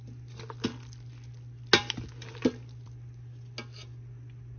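Utensils stirring macaroni and cheese in a stainless steel Instant Pot inner pot, knocking sharply against the metal four times, the loudest about two seconds in. A steady low hum runs underneath.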